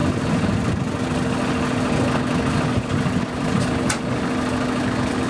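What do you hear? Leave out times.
Punni Grain Cruiser combine harvester running steadily.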